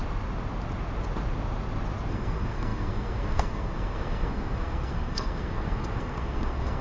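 Tennis ball struck by rackets during a rally: a serve just after the start, then three more sharp pops a couple of seconds apart, over a steady low background rumble.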